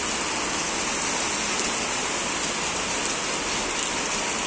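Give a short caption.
Steady hiss of heavy rain.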